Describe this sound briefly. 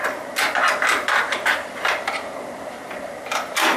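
Plastic clicks and clunks of a Retekess TR606 portable cassette player being handled.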